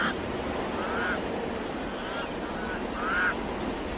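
Pied crows calling: a series of about five short, harsh calls, the one about three and a half seconds in the loudest, over a rapid, even high-pitched pulsing.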